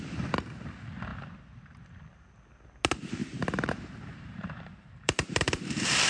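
A 2-inch, 48-shot consumer fireworks cake firing: sharp reports of shells launching and bursting, with a rapid cluster of bangs about two and a half seconds in and another a little before the end, then a loud hiss.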